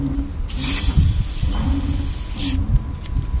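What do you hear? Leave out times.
Gloved hands handling and wiping greasy winch parts on a plastic-covered work surface: rubbing and rustling with the odd sharp click of metal parts.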